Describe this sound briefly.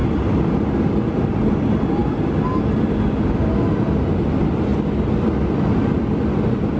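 Steady cabin roar of an Airbus A320 on final approach, heard from a window seat: engine noise and airflow, with a faint steady hum underneath.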